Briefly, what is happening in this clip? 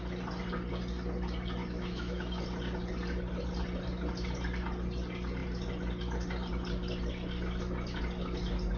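Aquarium filter's water outflow steadily trickling and splashing onto the tank's surface, with a low steady hum underneath.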